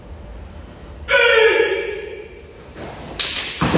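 A karateka's sharp kiai shout about a second in, falling in pitch, followed about two seconds later by a loud noisy swish and thud as he drops to the foam mat.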